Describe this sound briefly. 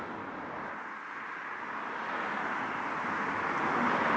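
Road traffic on a nearby road: a steady noise of passing cars that swells and fades.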